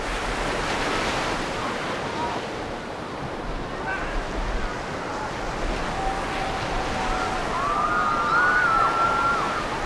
Gongliao, New Taipei City - Beach
29 June 2012, 15:28